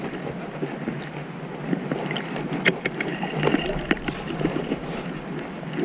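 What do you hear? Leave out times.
Underwater sound picked up by a camera in its housing as a diver fins along: a muffled rush of water with many irregular clicks and knocks.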